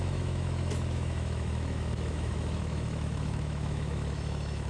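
Two diesel tractor engines running steadily with a deep, even drone: a John Deere stuck in paddy mud and a Mahindra towing it out by chain.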